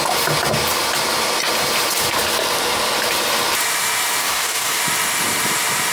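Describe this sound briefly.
Steady hiss of room and recording noise, with faint scattered clicks and rustles of paper being handled and cut with scissors.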